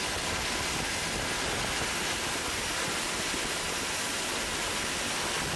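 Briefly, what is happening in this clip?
A military helicopter's turbine engines and rotor running at a hover, heard from inside the cabin at the open side door: a steady, loud rushing noise.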